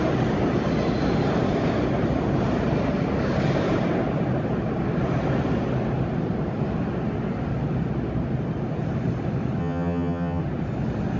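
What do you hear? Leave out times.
Subway train running through an underground station.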